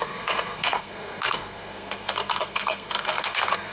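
Computer keyboard being typed on: irregular key clicks in quick runs, with a short lull near the middle.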